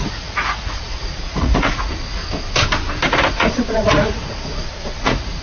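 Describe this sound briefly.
Irregular knocks and light clatters of someone moving about a wooden house: footsteps on wooden boards and the handling of a plastic food container and cup.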